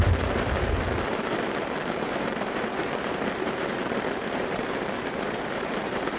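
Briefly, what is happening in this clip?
Steady heavy rain.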